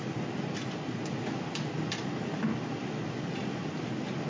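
A few light clicks and one sharper knock about two and a half seconds in, from wire leads and connectors being handled and clipped on while a large demonstration galvanometer is wired into a circuit, over a steady low room hum.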